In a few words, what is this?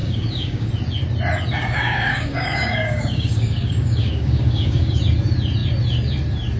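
rooster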